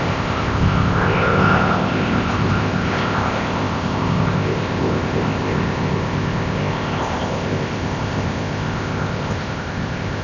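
Steady outdoor traffic noise with a low engine hum.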